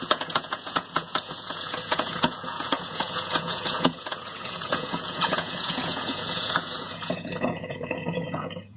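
Kitchen tap running onto chopped leeks in a plastic colander in a stainless steel sink, water splashing over them. The flow tails off and stops about three-quarters of the way through.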